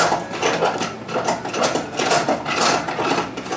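Plastic pump-action Easter egg spinner being pushed up and down by hand to spin an egg, its mechanism sounding with each stroke in a quick, uneven rhythm.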